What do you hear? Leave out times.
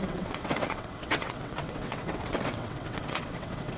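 Irregular plastic clicks and knocks from handling the opened-up Epson L120 printer's plastic frame and mechanism, a few sharper snaps standing out among lighter tapping.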